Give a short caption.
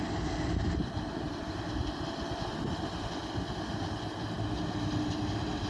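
New Holland TC5050 combine harvester running with a steady engine note, getting slowly louder.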